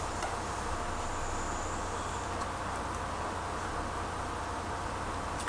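Steady faint hiss with a low hum: room tone. A faint thin high sound comes in about a second in and fades out by two and a half seconds.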